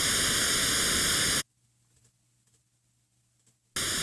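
Noise test signal from a Korg Kronos, mixed 50-50 with a copy delayed by 0.6 ms. The result is a comb-filtered hiss with a notch around 800 Hz and further notches evenly spaced above it. The hiss cuts off about one and a half seconds in and starts again after about two seconds of near silence.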